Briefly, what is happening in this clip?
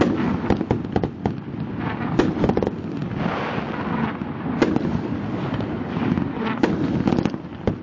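Dominator Star Charger 500-gram consumer fireworks cake firing its shots in sequence: many sharp bangs, irregularly spaced, over a continuous noisy din.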